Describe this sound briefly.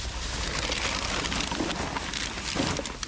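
Black plastic garbage bags crinkling and rustling as gloved hands push them aside and rummage through the rubbish, a continuous dense crackle.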